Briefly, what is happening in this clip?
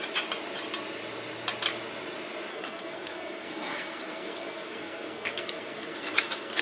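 Pliers gripping and twisting thin steel sheet to pry apart spot-welded pieces.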